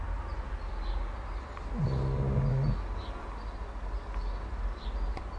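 Sleeping pug snoring: one drawn-out pitched snore about a second long, midway through, starting with a short drop in pitch and then holding a low steady note.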